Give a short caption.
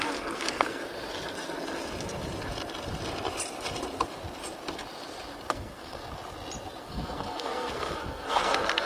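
1/10-scale Traxxas TRX-4 RC crawler's electric motor and drivetrain whirring as it crawls up a rock slope, with sharp clicks of the tyres and chassis on the rock.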